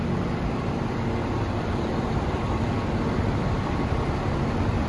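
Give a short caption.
Scania R420's turbocharged diesel engine idling steadily.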